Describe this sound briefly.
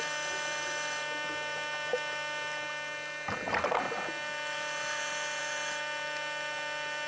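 Scuba diver's regulator breathing underwater.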